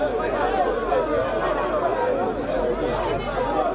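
Several voices talking over one another, a steady babble of chatter.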